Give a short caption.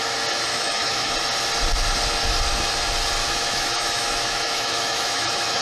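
Shop vacuum running steadily as its hose sucks rodent-nest debris out from around an ATV's drive clutch.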